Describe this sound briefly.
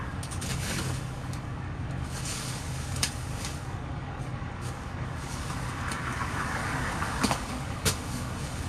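Plastic trash bags rustling and scattered knocks and clicks as someone digs through a dumpster with a grabber tool.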